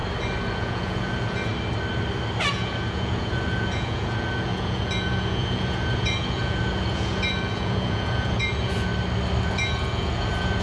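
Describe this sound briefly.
EMD GP39H-2 diesel locomotive running at low speed as it rolls into a station.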